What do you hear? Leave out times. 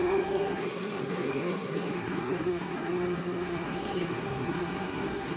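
Thermwood Cut Center CNC router running, its spindle cutting a sheet panel with a steady whine over a constant hiss.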